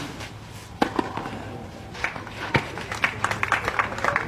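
A few sharp knocks of a tennis ball struck on a clay court, then a quick, uneven patter of light clapping from a few spectators through the last second and a half.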